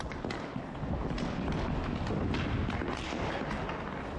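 Roller hockey play: a quick, irregular run of sharp clacks and knocks from sticks and puck striking, over the rolling rumble of inline skate wheels on the rink floor.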